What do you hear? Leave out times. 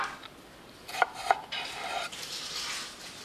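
Kitchen knife slicing tomatoes on a wooden cutting board, the blade knocking on the board in sharp, irregular strikes.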